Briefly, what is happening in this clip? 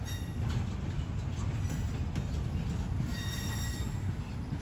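Double-stack intermodal container cars rolling past close by: a steady, loud low rumble of wheels on rail.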